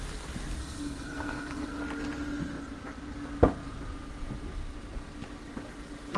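Small waste-collection truck pulling up and running close by, a steady low engine hum with a faint higher whine over it. There is a sharp knock midway and a louder thump near the end.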